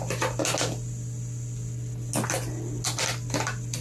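A G Fuel powder tub's packaging being worked open by hand: a few clusters of small plastic clicks and crinkles, over a faint steady low hum.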